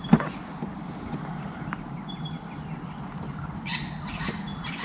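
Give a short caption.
Birds calling here and there, over a faint steady background.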